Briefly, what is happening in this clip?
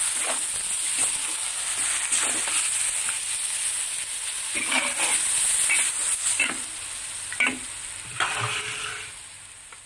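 Spice paste sizzling in hot oil in a wok as it goes in on top of frying pork cubes and is stirred through with a metal spatula.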